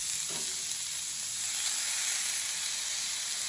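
Sliced onions and balls of ground beef sizzling on a hot Blackstone gas flat-top griddle: a steady frying hiss.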